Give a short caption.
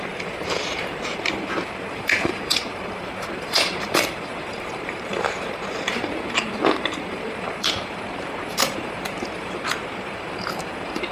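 A person eating chicken wings and rice, chewing with wet mouth smacks.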